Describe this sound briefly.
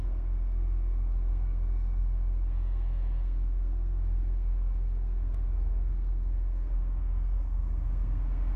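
Diesel railcar heard from the driver's cab, pulling away from a station: a steady low engine rumble, with a faint rising whine as the train gathers speed.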